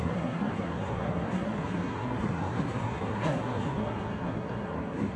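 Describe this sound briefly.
KLW NZE15B genset diesel locomotive pulling freight cars slowly through a rail yard: a steady engine and rolling rumble, with scattered clicks and knocks from the wheels over rail joints and switches.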